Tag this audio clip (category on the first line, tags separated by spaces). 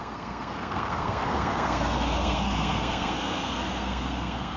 Soundscapes > Urban
traffic vehicle car